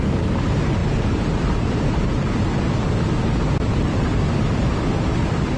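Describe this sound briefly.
Small waterfall cascading over boulders into a rock pool: a steady rush of falling water.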